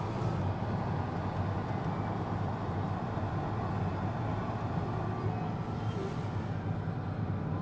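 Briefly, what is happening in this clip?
Steady low hum of a car idling, heard from inside the cabin.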